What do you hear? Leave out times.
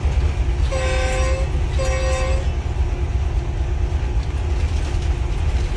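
Diesel locomotive running under way, heard from inside the cab as a steady loud low rumble.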